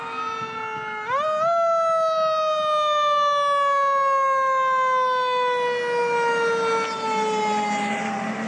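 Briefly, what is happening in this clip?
Emergency-vehicle sirens from an ambulance and a Pierce fire engine passing on a call. One siren rises into a wail.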